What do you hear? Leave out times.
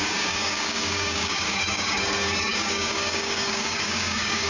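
iRobot Roomba 770 robot vacuum running, its vacuum motor and brushes giving a steady whir and hiss, with a few faint clicks.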